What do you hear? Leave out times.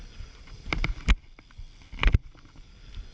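BMX bike ridden over concrete ramps, heard from a camera on the rider: tyres rolling on rough concrete, with about a dozen sharp knocks and clanks as the bike lands and hits the ramps.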